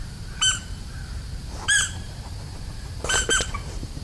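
Four short, high-pitched squeaky animal calls: one near the start, one in the middle, then two in quick succession near the end.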